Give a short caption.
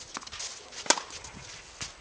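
Tennis rally.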